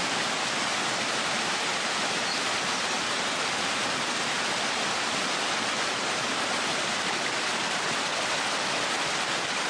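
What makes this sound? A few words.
waterfall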